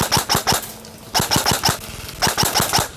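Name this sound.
airsoft gun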